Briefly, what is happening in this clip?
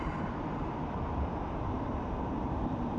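BMW F80 M3's twin-turbo inline-six through an M Performance titanium exhaust, driven along a winding road over steady tyre and wind noise.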